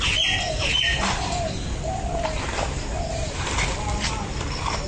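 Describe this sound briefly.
Small birds chirping in short, repeated calls.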